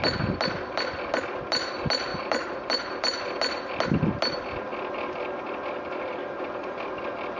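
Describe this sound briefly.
Hand hammer striking hot high-carbon steel on a small anvil made from a section of rail, drawing the bar out thin.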